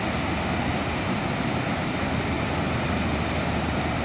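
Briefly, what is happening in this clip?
Steady rush of breaking surf and whitewater, with a low rumble underneath.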